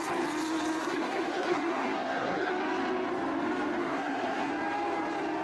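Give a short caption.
Several race car engines running together on a dirt oval, a steady overlapping drone whose pitches waver up and down as the cars lap.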